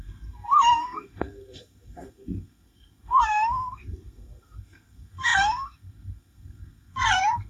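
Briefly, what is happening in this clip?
Domestic cat meowing repeatedly.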